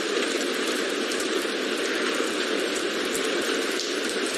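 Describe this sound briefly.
Recorded rain ambience: a steady hiss of falling rain with scattered faint drop ticks, thin in the low end.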